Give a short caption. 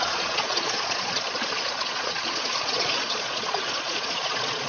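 A small waterfall's thin stream of water running steadily down a rock face into a shallow rocky channel.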